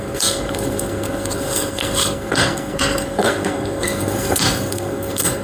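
A deck of Lenormand cards shuffled by hand, the cards snapping and slapping together in a series of sharp, irregular clicks, five of them louder than the rest.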